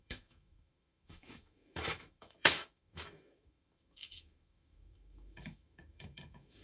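Scattered sharp clicks and snips from wire cutters and a metal screw-on F connector being handled during coaxial cable termination, the loudest a sharp snap about two and a half seconds in.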